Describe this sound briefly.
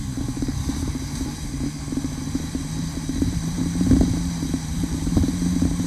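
KTM Freeride 350's single-cylinder four-stroke engine running under way on a rough dirt trail.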